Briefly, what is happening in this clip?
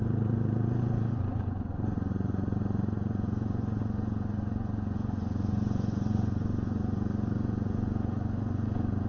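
Honda CB500X's parallel-twin engine running at steady road speed.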